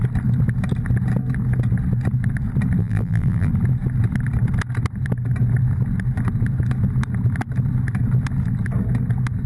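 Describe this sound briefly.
A steady engine drone, loud and unbroken.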